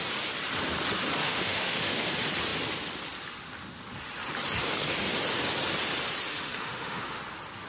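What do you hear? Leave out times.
Outdoor wind and water noise at the shoreline.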